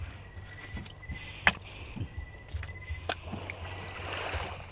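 Sharp knocks and taps on a wet wooden boat deck as freshly caught squid are handled, the loudest about one and a half seconds in, with a brief wet hiss near the end over a low steady rumble.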